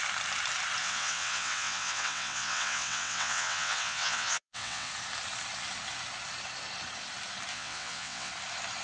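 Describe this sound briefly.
Fish in thick coconut milk heating in a clay pot on a gas stove, sizzling and bubbling steadily as it is brought to the boil so the milk can thicken.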